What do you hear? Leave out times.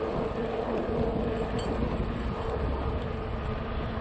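Riding noise from a RadMini electric bike: a steady hum from the hub motor over tyre rumble and wind on the microphone.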